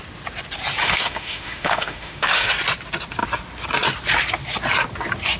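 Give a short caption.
Paper pages of a handmade junk journal being turned by hand: a string of short dry rustles and swishes as each leaf is lifted and laid over.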